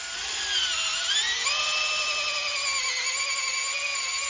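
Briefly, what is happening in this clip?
Parkside PABH 20-Li B2 cordless drill's motor whining as it bores into a block of wood.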